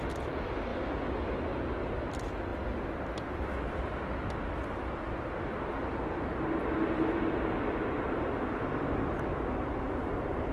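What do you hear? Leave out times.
Jet airliner's engines rumbling steadily as the aircraft moves away.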